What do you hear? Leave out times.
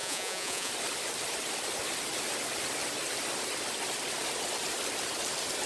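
Heavy rain pouring steadily onto paving, a dense, even hiss.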